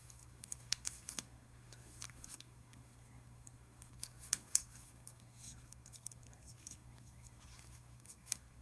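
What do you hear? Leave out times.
Origami paper being folded and creased by fingers.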